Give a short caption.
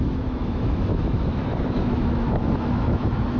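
Electric go-kart running flat out: a steady motor whine over the rumble of the kart on the track.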